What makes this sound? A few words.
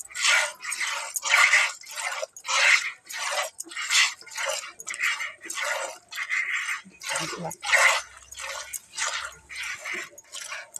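milking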